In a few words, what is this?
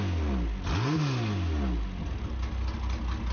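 car engine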